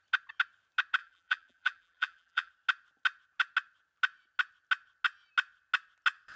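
Wild turkey clucks: a steady string of short, sharp notes, about three a second, that stops about a second before the end.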